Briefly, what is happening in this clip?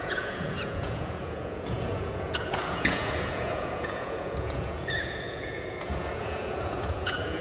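Badminton rally: sharp racket strikes on the shuttlecock at uneven gaps, some in quick pairs, with shoe squeaks on the court floor between them. The hits echo in a large hall.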